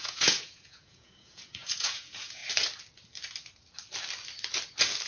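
Small clear plastic bags of diamond-painting rhinestones crinkling as they are handled, in a series of short bursts with a brief pause about half a second in.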